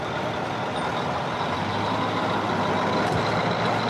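Heavy truck driving along a road: a steady drone of engine and road noise, with a thin high whine over it.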